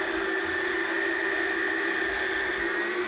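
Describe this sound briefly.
Yonanas Classic frozen-treat maker's motor running steadily with a whine, its blade shredding frozen strawberries pushed down the chute with the plunger.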